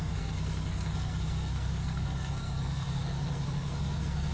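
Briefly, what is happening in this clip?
A 2017 MCI D4500CT coach's Cummins ISX12 inline-six diesel idling steadily while parked.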